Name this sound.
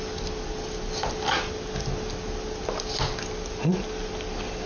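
chopsticks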